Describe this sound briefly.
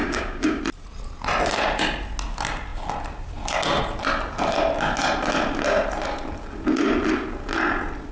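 Chalk being bitten and chewed: dense crunching and crackling.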